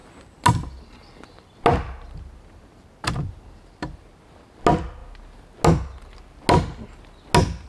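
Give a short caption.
A Condor Bushcraft Parang chopping into a wooden pole.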